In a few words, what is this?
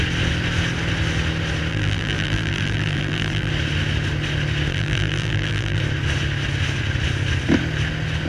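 ATV engine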